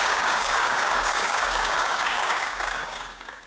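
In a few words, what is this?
applause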